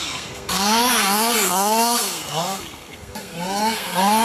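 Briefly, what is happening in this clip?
Two-stroke petrol engine of a 1/5-scale Losi 5ive-T 2.0 RC truck driving during its break-in run.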